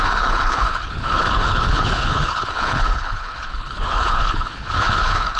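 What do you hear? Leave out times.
Skis scraping and carving on groomed snow.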